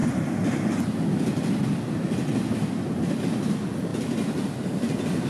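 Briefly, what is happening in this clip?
Freight train cars rolling past: a steady rumble of wheels on the rails with a light clickety-clack over the joints.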